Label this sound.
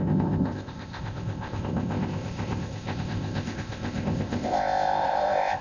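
steam train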